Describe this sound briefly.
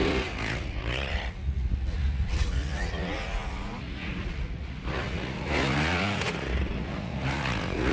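Several motocross bikes coming over a jump one after another, their engines revving hard, the pitch swooping up and down as each rider opens and shuts the throttle, often two at once.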